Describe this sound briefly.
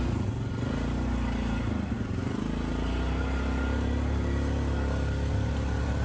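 Off-road vehicle engine running hard on a muddy trail, revving up and down as it climbs and drives.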